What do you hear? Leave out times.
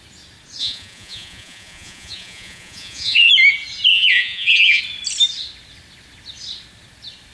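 American robin singing.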